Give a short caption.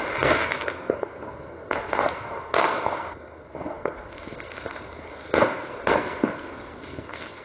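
Neighbourhood fireworks going off.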